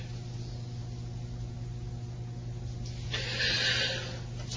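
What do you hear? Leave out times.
Breathy sniffs and shaky breaths from a person in the interview room, over a steady low electrical hum on the recording.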